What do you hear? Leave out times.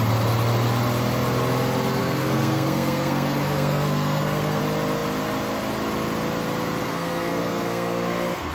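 Dodge M37's flathead inline-six engine pulling under load on a chassis dyno, its revs climbing slowly and steadily.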